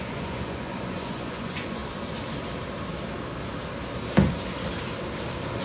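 Pot of curry duck boiling on the stove, a steady bubbling hiss, with one sharp knock about four seconds in.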